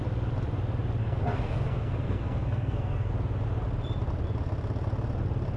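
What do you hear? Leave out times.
Slow-moving city road traffic: car engines idling and creeping forward in a jam, a steady low hum.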